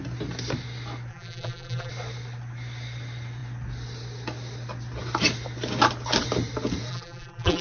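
Plastic supplement tubs, lids and a measuring scoop being handled, giving a few light clicks and knocks in the second half over a steady low hum.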